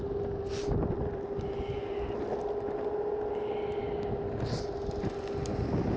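Electric longboard running at speed, its motor giving a steady whine of constant pitch over the rolling noise of the wheels on asphalt and wind on the microphone.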